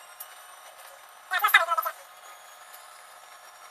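Mostly very quiet room, broken about one and a half seconds in by a single short, high-pitched vocal sound from a man, like a brief laugh, lasting about half a second.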